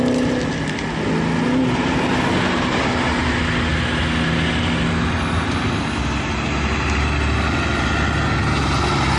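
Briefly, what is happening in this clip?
Diesel engine of a 2005 American LaFrance Eagle tower ladder fire truck accelerating.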